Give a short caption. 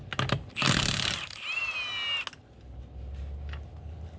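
Milwaukee cordless impact wrench hammering a car's wheel bolts loose in three bursts, each trailing off in the motor's whine.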